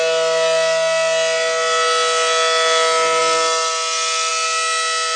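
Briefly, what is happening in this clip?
ACA Allertor 125 rotating outdoor warning siren sounding a steady alert tone, loud.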